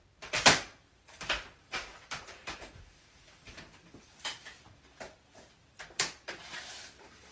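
A door being eased open, with a string of irregular knocks, clicks and scuffs on a wooden floor as someone creeps and crawls through it; the loudest knock comes just under half a second in.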